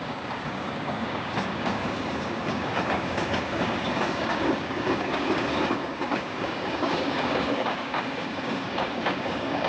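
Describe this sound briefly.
Electric-hauled passenger train rolling past at low speed: a steady rumble.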